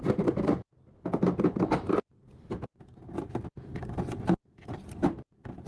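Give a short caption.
Packaged food being set down and slid into clear plastic fridge organizer bins: taps and knocks of plastic on plastic, scraping, and crinkling of wrappers and food bags, in many short separate bursts.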